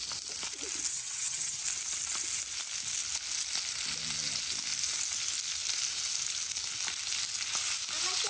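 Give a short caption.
Salt-and-pepper-seasoned beef steaks searing in a hot frying pan, a steady sizzle.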